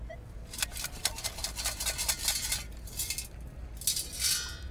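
Sand and gravel rattling in a perforated metal sand scoop shaken to sift out a dug target: a rapid clatter of small clinks for about two seconds, then a brief rush near the end.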